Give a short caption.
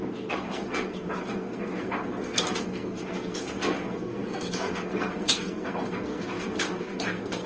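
Light, irregular metal clicks and taps of hand tools working on the mechanism of a 1914 Singer 127 vibrating shuttle sewing machine, over a steady low hum.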